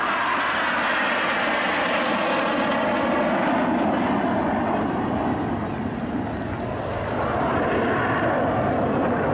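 Red Arrows BAE Hawk T1 jets flying past in a display, their Rolls-Royce Adour turbofans making a continuous jet noise that sweeps and wavers as they pass. It dips a little past the middle and swells again near the end.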